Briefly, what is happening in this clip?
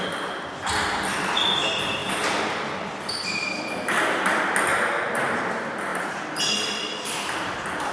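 Table tennis balls striking bats and tables in several games at once in a large hall: a steady, irregular stream of short, high pings.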